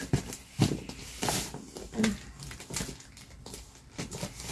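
Plastic mailer packaging being handled and picked open: a string of short rustles and light knocks as fingers work at the wrapping and its packing tape.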